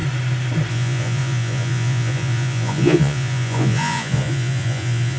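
Prusa Mini 3D printer running as its print head lays down the first layer: a steady low hum with a few brief changes of motor tone as the head moves, and a sharp click near the end.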